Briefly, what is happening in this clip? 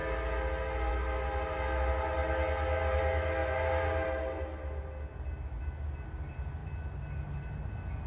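An approaching train's multi-note horn sounds a short faint blast.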